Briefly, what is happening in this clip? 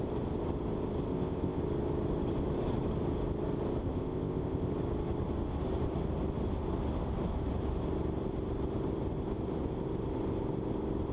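Motor vehicle cruising at a steady speed: an even engine drone mixed with continuous road and wind noise.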